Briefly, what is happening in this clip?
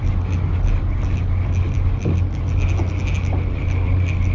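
Spinning reel being cranked under the load of a hooked fish, with rapid irregular ticking over a steady low hum.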